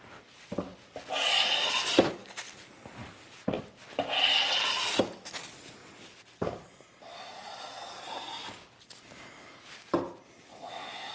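Bench hand plane taking shavings along a wooden vise jaw, smoothing off the mill marks. Four strokes, each a swish of about a second: the first two louder, the last two fainter. Light knocks between the strokes as the plane is set back for the next pass.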